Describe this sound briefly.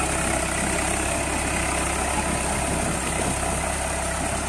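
Eicher 380 tractor's diesel engine running steadily under load, driving a rotavator through wet paddy mud.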